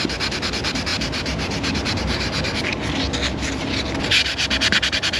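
Sandpaper rubbed by hand in quick, even back-and-forth strokes over a black leather seat back, sanding out a scuff in the leather.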